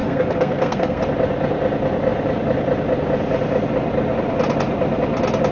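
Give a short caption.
Scania CN113CLL city bus engine running, heard from inside the passenger cabin as a steady drone with a whining tone.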